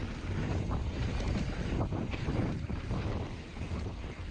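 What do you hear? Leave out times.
Wind buffeting the microphone at riding speed, over a steady low rumble of mountain bike tyres rolling on a dirt trail, with irregular knocks and rattles from the bike over bumps.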